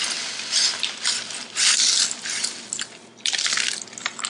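Dry bran cereal being poured into an electric coffee grinder's bowl, a rustling, crackling pour that is loudest at the start and then comes in short scattered bursts as the last flakes go in.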